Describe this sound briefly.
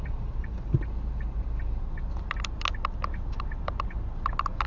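Dashcam audio of road traffic: the low rumble of a heavy multi-axle military truck crossing the junction.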